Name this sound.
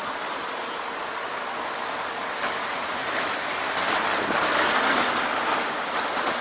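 towel wiping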